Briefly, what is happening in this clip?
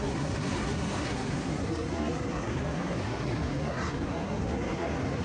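Ocean surf breaking and washing up a flat sandy beach.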